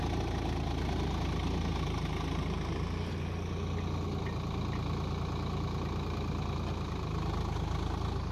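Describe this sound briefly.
Swaraj 744 XT tractor's three-cylinder diesel engine running steadily under load while pulling a three-bottom mouldboard plough through soil.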